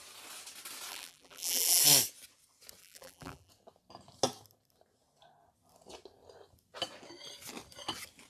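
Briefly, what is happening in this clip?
Chewing and crunching a mouthful of Peach Cheerios cereal in milk.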